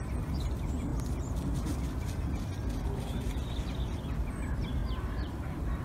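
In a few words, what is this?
birds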